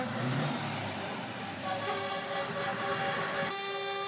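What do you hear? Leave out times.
Lorries driving past in a convoy with engines running, and air horns sounding.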